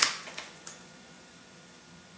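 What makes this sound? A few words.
dent puller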